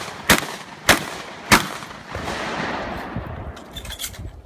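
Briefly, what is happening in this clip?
Shotgun blasts at a practical shooting stage.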